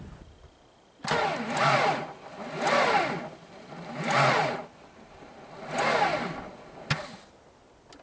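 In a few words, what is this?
starter motor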